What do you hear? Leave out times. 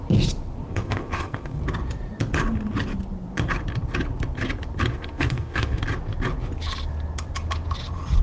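Small clicks and light scraping of a paintball gun's plastic and metal parts being handled and fitted together.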